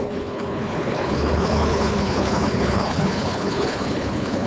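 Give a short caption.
Scania L94UB single-deck bus's nine-litre five-cylinder diesel and ZF automatic drivetrain heard from inside the saloon while driving, running steadily with a thin high whine.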